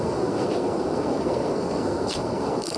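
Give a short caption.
Steady low rushing noise from the open beach.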